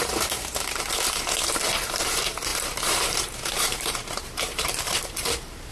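Thin clear plastic packaging crinkling as it is handled and opened, a run of irregular crackles.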